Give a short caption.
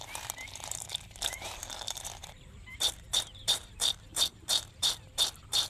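Fried peanuts rubbed against each other in a metal bowl, a continuous rattle and scrape as the skins are loosened.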